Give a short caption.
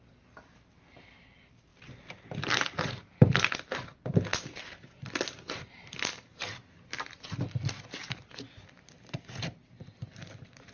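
Crunchy homemade slime being kneaded and squeezed by hand, crackling and popping irregularly.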